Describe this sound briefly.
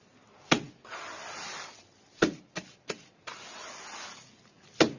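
Bare hands squeezing and kneading wet red dirt paste in a plastic tub.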